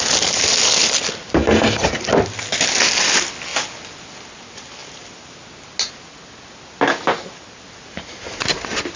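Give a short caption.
Plastic shrink wrap torn open and pulled off a cardboard board game box, crackling and crinkling.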